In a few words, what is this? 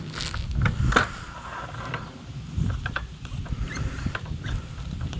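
small engine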